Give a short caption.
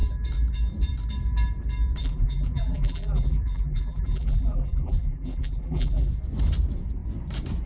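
Inside a vintage passenger coach hauled by an Hr1 steam locomotive: a steady low rumble from the moving train, with frequent knocks and rattles from the wheels and the coach.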